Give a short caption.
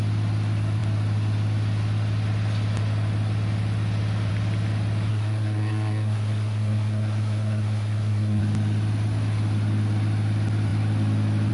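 New Holland Clayson 1545 combine harvester's engine running steadily as the tracked machine drives, a loud, even, low drone throughout.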